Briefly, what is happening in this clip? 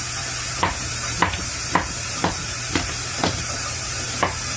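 Kitchen faucet running steadily into the sink.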